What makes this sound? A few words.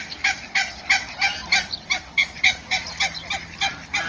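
goose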